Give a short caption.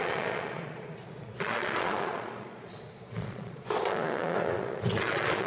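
Squash rally.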